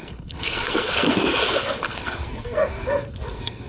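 Hooked giant snakehead thrashing at the water's surface as it is being landed: one splash about a second in that lasts about a second.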